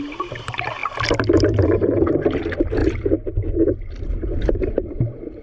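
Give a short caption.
River water splashing and sloshing in uneven surges, mixed with sharp knocks and a low rumble close to the microphone.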